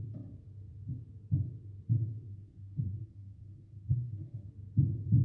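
Canary pecking seed from a plastic seed cup: irregular, muffled dull taps, about two a second, with a quick cluster of louder ones near the end.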